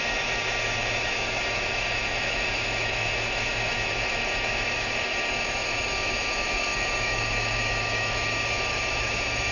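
Handheld craft heat gun running steadily on high heat, a constant rush of blown air with a steady fan whine.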